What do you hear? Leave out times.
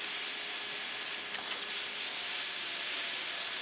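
Handheld electric heat gun switched on and blowing hot air onto heat-shrink tubing over wire connections, a steady hiss.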